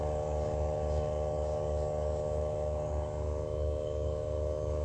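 Portable air pump running steadily while inflating a leaking tyre: a constant hum with a low pulse about three times a second.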